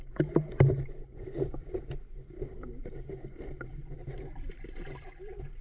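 Muffled swimming-pool water heard from a microphone under the surface: low gurgling and sloshing with scattered small clicks and knocks, after a brief splash at the start.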